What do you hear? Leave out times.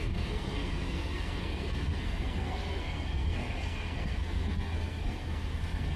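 Thameslink Class 700 electric multiple unit running through on the far tracks and moving away, heard as a steady low rumble.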